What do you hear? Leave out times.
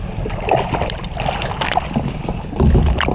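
Water splashing and sloshing as a hooked false albacore is brought up at the surface against an inflatable boat's tube, over a steady low rumble of water and wind.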